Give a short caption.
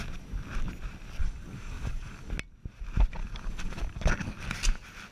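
Footsteps along a wooded dirt trail and brushing through leafy undergrowth: uneven crunches and swishes over low thumps.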